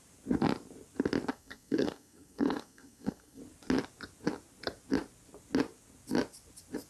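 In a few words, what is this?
chewing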